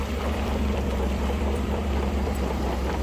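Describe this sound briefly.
Shantui DH17 C2 crawler bulldozer's diesel engine running steadily and loudly close by.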